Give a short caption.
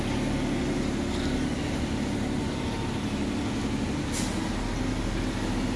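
Heavy truck's diesel engine running steadily while it drives over a dirt site, heard from inside the cab.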